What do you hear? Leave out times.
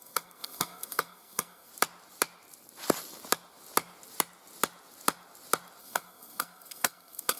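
Batoning.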